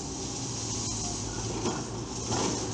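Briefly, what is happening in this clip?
Tracked excavators' diesel engines running steadily with hydraulic hiss while they work.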